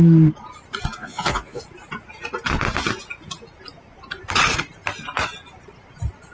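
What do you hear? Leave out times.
A woman's voice humming two short held notes.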